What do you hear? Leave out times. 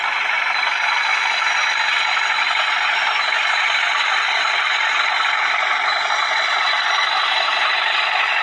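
EM gauge model diesel locomotive and its goods wagons running along the track, a steady mechanical running noise with a thin high whine that grows louder as the train comes closer.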